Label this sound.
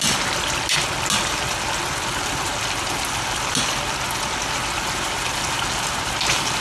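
tongs and pan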